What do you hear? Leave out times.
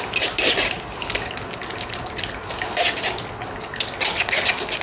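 Metal spoon scraping and pressing a wet, curdled mixture of condensed milk and yogurt in a fine metal mesh strainer, in short irregular strokes, as the liquid drains and drips into the bowl below.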